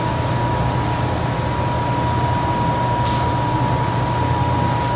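Steady background hiss with a low hum and a thin, steady high whine, with one brief soft swish about three seconds in.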